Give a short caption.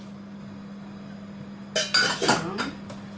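Metal cookware clattering on a gas hob.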